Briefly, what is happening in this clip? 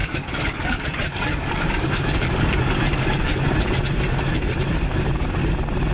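Boeing Stearman PT-17's radial engine starting.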